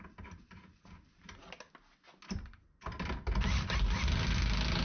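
Light clicks and taps of hand tools, then a power tool runs in one loud, steady burst of about two seconds and stops abruptly. It is likely running down the bolts of a classic Mini's front swivel hub over its shim pack.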